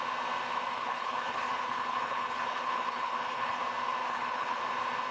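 Handheld 500-degree electric heat gun running steadily, its fan blowing a constant rush of hot air with a steady whine, held close to vinyl wrap film to heat it.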